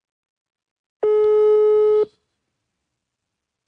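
Telephone ringback tone from a smartphone speaker held to a microphone: one steady beep about a second long, the ring heard while the call waits to be answered.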